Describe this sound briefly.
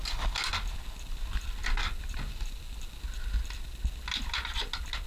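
Scattered light knocks and clicks of someone moving about on and handling the wooden boards of a treehouse.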